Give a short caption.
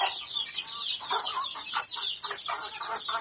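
A flock of backyard chickens clucking and calling over a constant chatter of high, short peeps.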